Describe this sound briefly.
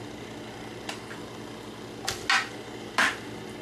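Metal tongs clinking against a metal baking pan as chicken wings are set down in it.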